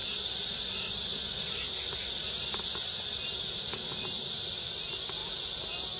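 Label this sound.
insects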